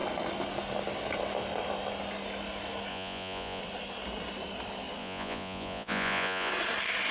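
Hornby OO gauge BR Standard Class 2MT model steam locomotive running on track, its motor and wheels making a steady running noise. It is faint at first, then suddenly louder about six seconds in and louder again as it runs close by.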